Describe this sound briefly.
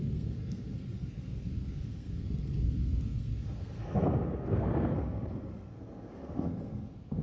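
Steady rain falling.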